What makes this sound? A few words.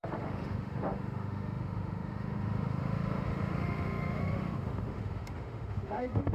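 vehicle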